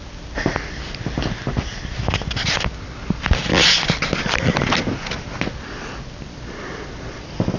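Handling noise from the recording phone as it is moved over the bedding: rustling of fabric with a quick run of sharp clicks and taps, the loudest about four and a half seconds in.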